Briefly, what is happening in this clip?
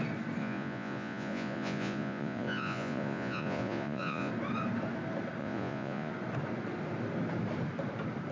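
Running noise inside a JR Kyushu 103 series electric train's motor car: traction motor hum and wheel clatter over the rails.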